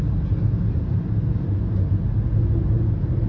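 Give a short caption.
Alicante tram running along the line, heard from on board: a steady low rumble with a faint steady whine.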